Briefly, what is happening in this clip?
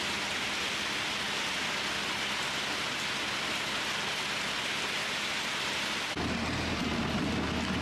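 Heavy rain falling steadily, an even hiss.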